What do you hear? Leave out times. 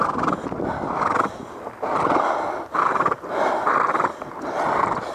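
Horse breathing hard after galloping a cross-country course.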